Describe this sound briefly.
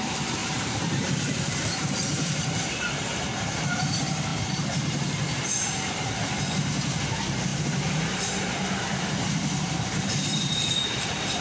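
Joglosemarkerto passenger train's coaches passing close by.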